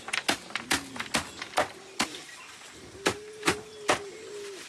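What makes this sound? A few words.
knife chopping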